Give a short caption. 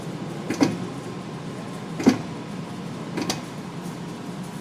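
Eaton ET5050 hydraulic hose crimper running through a crimp cycle: a steady machine noise, with a series of sharp metallic clicks and knocks at irregular intervals as the hose fitting is set in the dies, crimped and taken out.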